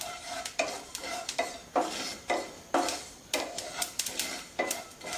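Wooden spatula stirring black sesame seeds dry-roasting in a nonstick pan: a rhythmic scraping, about two strokes a second. Toward the end the seeds start to crackle and pop, a sign that they are roasted.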